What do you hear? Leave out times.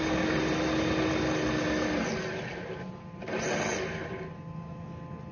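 Motor of a homemade RC boat running at a steady high speed with a steady hum.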